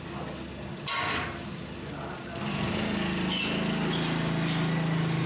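A short sharp noise about a second in, then from about two and a half seconds a motor starts a steady, even hum that keeps running.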